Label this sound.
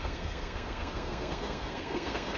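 freight train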